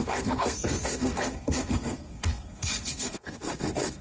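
Garlic, cumin, marjoram and salt being ground by hand with a pestle in a mortar: uneven rasping, scraping strokes, with one sharp knock about two and a half seconds in. A short lull follows, and harder strokes resume near the end.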